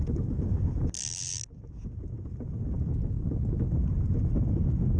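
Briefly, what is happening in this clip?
Ice boat under sail: wind rushing over the microphone and the runners rumbling and rattling on the lake ice.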